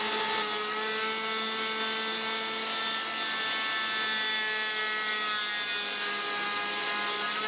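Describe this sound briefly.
CNC router spindle running while its bit cuts a wavy profile through a layered wooden board.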